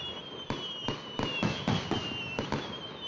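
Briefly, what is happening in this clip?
Aerial fireworks display.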